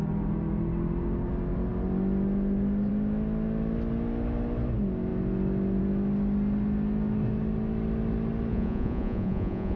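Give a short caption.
VW Golf 7.5 GTI TCR's turbocharged 2.0-litre four-cylinder engine at full throttle.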